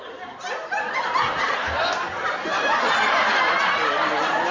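A dense babble of many overlapping voices, with laughter-like calls among them, growing louder about a second in.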